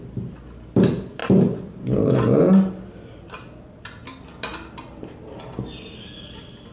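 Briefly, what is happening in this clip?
Hand tin snips cutting thin sheet metal.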